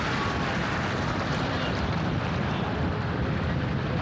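Wind buffeting the microphone, a steady low rumble, over the wash of small waves breaking around rocks at the shoreline.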